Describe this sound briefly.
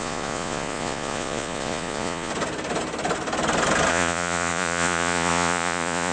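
1994 Ford 3620 tractor's three-cylinder diesel engine running.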